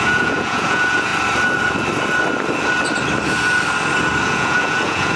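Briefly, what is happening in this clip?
Heavy road construction machine's engine running steadily, with a high-pitched reversing alarm beeping over it.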